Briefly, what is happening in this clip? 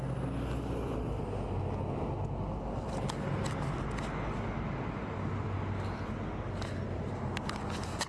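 Road traffic on a city street: cars' engines and tyres running close by in a steady wash of noise.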